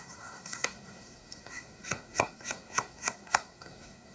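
Handled foam ink-blending tool dabbed along the edges of a piece of card and onto an ink pad: a run of faint, short taps, about three a second from about two seconds in.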